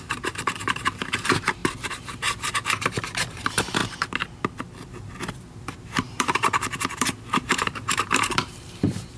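Screwdriver blade scraping grime out of the plastic housing of a Filter Queen Majestic vacuum power head in quick, rapid scratching strokes, pausing briefly about halfway and thinning out near the end. The grime looks like the housing got wet inside at some point.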